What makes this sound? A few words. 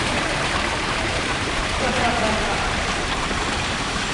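street ambience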